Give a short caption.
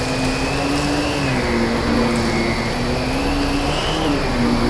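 Miele Complete C3 Brilliant canister vacuum switched on.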